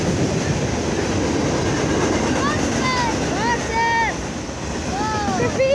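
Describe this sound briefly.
Long CSX freight train passing close by: a steady rumble of wheels on rail with clickety-clack over the joints. Many short squeals rise and fall in pitch throughout.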